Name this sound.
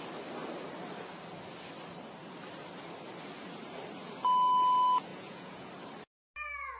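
cat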